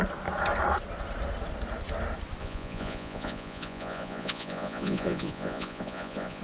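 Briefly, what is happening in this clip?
A steady, high-pitched insect drone.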